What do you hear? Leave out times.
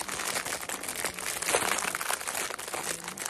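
Clear plastic packaging wrap crinkling and crackling as hands pull it off a flat-packed rack part.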